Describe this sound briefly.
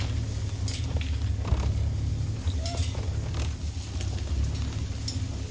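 Safari game-drive vehicle's engine running with a steady low rumble, with a few light knocks and rattles.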